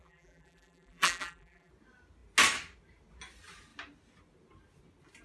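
Drinking glasses being set down on a serving tray: two sharp clacks about a second and a half apart, then a few lighter knocks around three and a half seconds in.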